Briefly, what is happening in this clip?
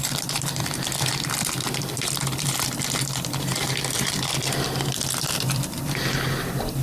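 A small plastic parts bag crinkling and rustling in the hands as it is opened and the mounting hardware is picked out, with scattered small clicks and a steady low hum underneath.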